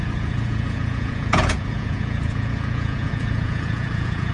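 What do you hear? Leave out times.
A 2015 JCB 3CX backhoe loader's four-cylinder diesel engine idling steadily.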